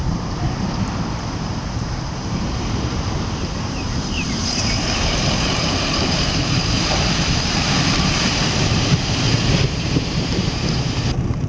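Emergency vehicle's engine running nearby, a steady low rumble, with a stretch of louder hiss from about four and a half to nine and a half seconds in.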